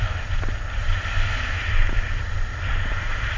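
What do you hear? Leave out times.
Wind buffeting the microphone: a low, gusting rumble that rises and falls.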